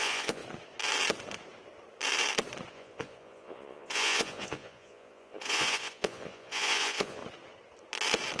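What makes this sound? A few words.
firework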